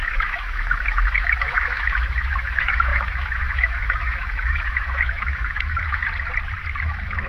Vyžuonos, Lithuania, flooded river hydrophone
hydro in the flooded river